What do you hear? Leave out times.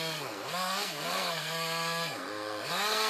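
Two-stroke chainsaw revving up and down.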